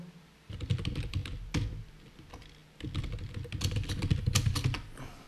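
Computer keyboard typing in two bursts of quick keystrokes, the first about a second in and the second from about three seconds in, as a password is keyed into a login box.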